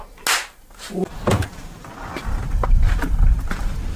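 A single sharp snap about half a second in, followed by a few faint clicks, then from about two and a half seconds in a low rumble of wind on the microphone.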